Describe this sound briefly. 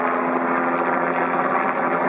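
Bell 206 JetRanger helicopter flying past low and close, a steady loud rotor and turbine noise whose pitch falls slightly as it goes by overhead.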